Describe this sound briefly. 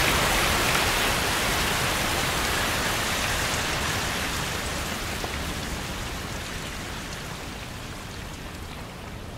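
Rain falling.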